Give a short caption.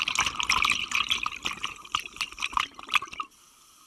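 Scuba diver breathing underwater through a regulator.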